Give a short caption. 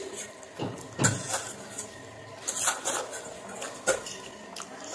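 Close-up chewing and wet mouth sounds of someone eating boiled egg and Maggi instant noodles, with scattered soft smacks and clicks.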